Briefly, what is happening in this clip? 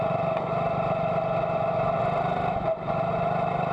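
Junior Honda quarter midget's small Honda engine running hard at a nearly constant high speed under racing load, its pitch wavering slightly through the turns.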